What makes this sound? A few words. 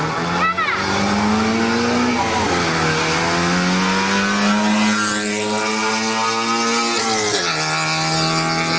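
car engine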